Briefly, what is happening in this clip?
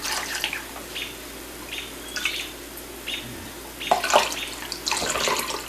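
Hot liquid lard being scooped from a cast-iron pot with a metal measuring cup and poured through a plastic canning funnel into a glass mason jar: liquid pouring and trickling, with short metallic clinks and scrapes of the cup against the pot.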